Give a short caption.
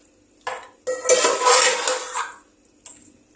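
Hands mixing raw chicken into a wet yogurt-and-spice marinade in a metal pot. The mixing comes in irregular squishing bursts, with clicks and clanks of the pot, and short pauses between the bursts.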